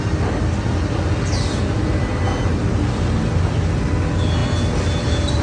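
Woodworking shop machinery running steadily: a loud, dense rumble with a few faint high tones, cutting in abruptly just after the start.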